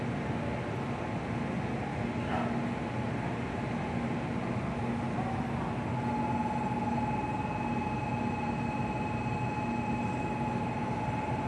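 N700A Shinkansen bullet train moving off from a station platform: a steady rumble of the passing train with a low hum, and a steady electric motor whine that comes in about five and a half seconds in.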